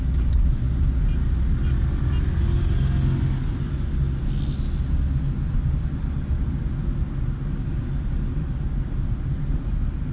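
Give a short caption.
Car cabin road noise: a steady low rumble of the engine and tyres while driving in traffic.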